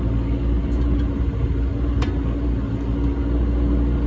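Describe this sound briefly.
Kubota K008-3 mini excavator's small three-cylinder diesel engine idling.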